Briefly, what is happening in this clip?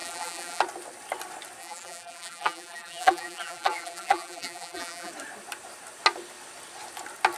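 Wooden spoon stirring thick cheese sauce in a small enamel saucepan: irregular clicks and scrapes as the spoon knocks against the pan's sides and bottom.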